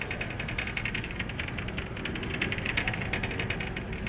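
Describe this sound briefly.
Claw crane machine running as the claw drops and lifts: a steady motor hum with rapid ticking.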